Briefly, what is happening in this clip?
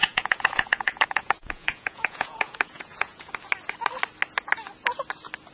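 A wooden stick pestle pounding chilies and garlic in a coconut-shell bowl.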